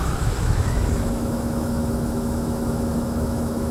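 A motor running steadily: a low rumble, with a steady hum that sets in about a second in.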